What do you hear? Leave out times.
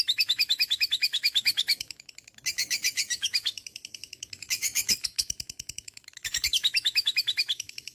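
Lovebird ngekek.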